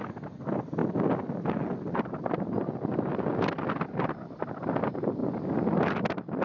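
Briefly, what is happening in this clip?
Wind buffeting the microphone.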